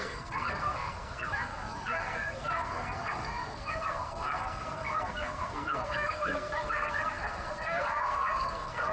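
A large pack of hounds baying in chorus, many overlapping short rising and falling cries, with one longer drawn-out bawl about seven and a half seconds in: hounds in full cry on a deer chase.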